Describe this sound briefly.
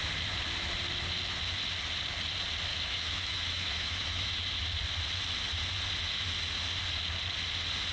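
Nissan Z driven at speed on a race track: a steady, muffled rumble of engine, wind and tyre noise with no clear revving.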